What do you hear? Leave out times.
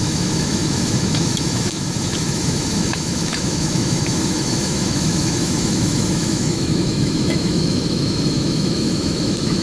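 Primus gas camping stove.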